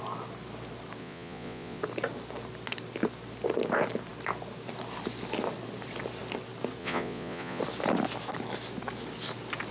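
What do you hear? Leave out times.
Close-miked mouth sounds of a person biting and chewing soft chocolate roll cake: irregular moist chews and lip smacks with scattered sharper clicks.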